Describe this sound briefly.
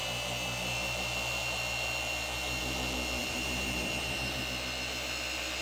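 Rupes random-orbital (dual-action) car polisher running steadily under load, working a medium foam pad with coarse compound over oxidised paint: a steady high motor whine over a low hum.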